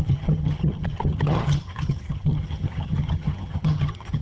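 Large raw chicken thighs thumping and knocking inside a lidded three-piece plastic breading shaker as it is shaken to coat them in seasoned flour: a quick, irregular run of dull thuds, several a second.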